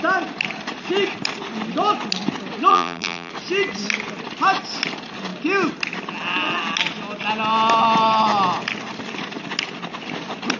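A coach's voice counting aloud in short, evenly spaced calls, about one every half second or so, over sharp taps of footballs being kicked. A longer held call stands out about seven and a half seconds in.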